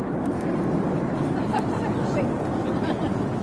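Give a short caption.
Red Arrows formation of BAE Hawk jets flying over in a continuous jet roar.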